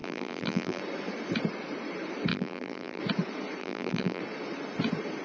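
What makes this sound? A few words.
computer mouse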